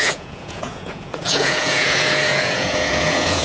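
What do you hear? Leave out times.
Foam cannon on a portable pressure car washer spraying foam onto a car.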